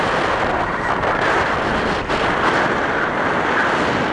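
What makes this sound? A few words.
wind noise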